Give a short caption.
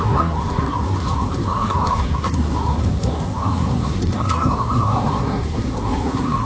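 Many caged zebra doves (perkutut) cooing at once, their rapid runs of short, high coos overlapping into a continuous chorus, over a steady low background rumble.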